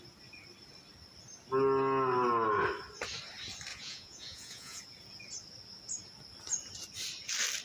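A single low, drawn-out animal call about a second long, steady in pitch and rising at its end, over a steady high-pitched whine, with a few short high chirps in the later part.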